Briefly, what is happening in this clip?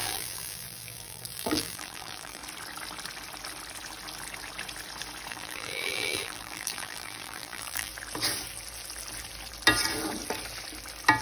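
Chicken pieces in chili sauce simmering and sizzling in a metal wok, stirred with a spatula that knocks and scrapes against the pan several times.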